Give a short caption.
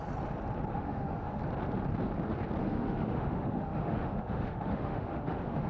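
Wind buffeting the microphone and road noise from a bicycle rolling along a paved road.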